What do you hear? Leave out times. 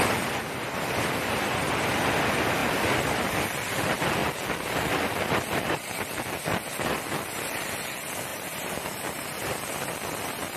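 Plasma cutting torch on a CNC table cutting steel plate.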